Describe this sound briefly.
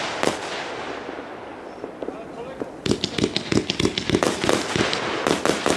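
A Kometa Monte Cadria 49-shot, 1.2-inch firework cake firing.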